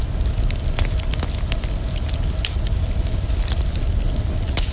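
Fire crackling: a steady low rumble of flames with scattered sharp pops, the loudest about four and a half seconds in.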